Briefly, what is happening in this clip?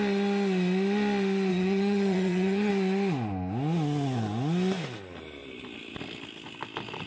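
Two-stroke chainsaw running at full throttle through the felling cut in a dead oak trunk.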